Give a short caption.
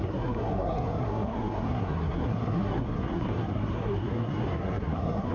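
Ducati Streetfighter 848's L-twin engine running at road speed under heavy wind noise on the microphone.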